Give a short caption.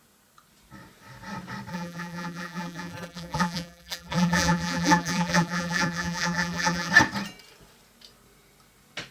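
Jeweller's saw cutting through a small brass pin held in a lathe collet.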